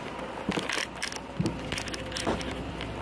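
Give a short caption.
Footsteps and handling knocks while entering a motorhome by its entry steps.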